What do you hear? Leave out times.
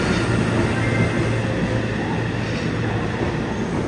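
Yokohama Municipal Subway 3000R-type train with a Mitsubishi IGBT-VVVF inverter pulling into an underground station: a steady rail rumble with a few clacks over rail joints and the traction motors whining and shifting in pitch as it brakes.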